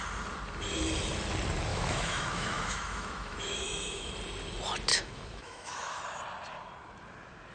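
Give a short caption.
A whispered, menacing creature voice, the basilisk's voice from the walls, breathing out "blood... let me... let me" over a deep rumble.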